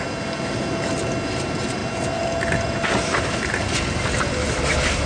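Wind near a tornado heard from inside a car: a steady rush with scattered light ticks, and a low rumble building about three and a half seconds in.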